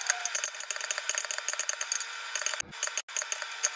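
Knife chopping red onion on a wooden cutting board: a quick run of sharp taps and scrapes of the blade on the board, with a low thump about three seconds in.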